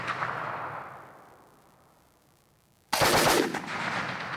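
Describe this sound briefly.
French Hotchkiss strip-fed machine gun in 8mm Lebel firing.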